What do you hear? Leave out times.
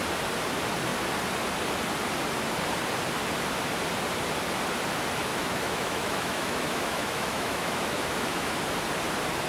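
Small river waterfall spilling over rocks: a steady, even rush of falling water.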